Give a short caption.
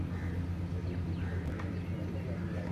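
A tennis rally on a clay court.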